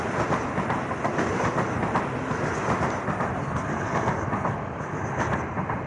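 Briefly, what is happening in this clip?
Metro-North electric commuter train approaching and passing close along the platform.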